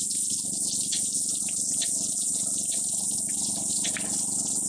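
Bacon and sliced smoked sausage sizzling on a hot Blackstone flat-top griddle: a steady high hiss with scattered small pops and crackles, over a low steady hum.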